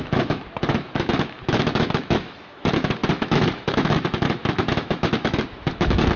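Daytime fireworks going off: rapid volleys of firecracker bangs, many a second, in dense clusters, with a short lull a little before halfway through.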